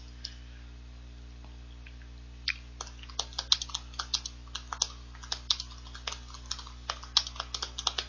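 Computer keyboard typing, faint: an irregular run of quick keystrokes starting a little over two seconds in.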